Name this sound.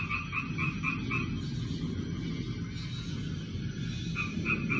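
frog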